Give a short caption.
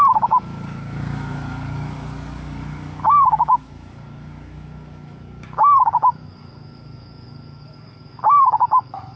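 Zebra dove (perkutut) cooing.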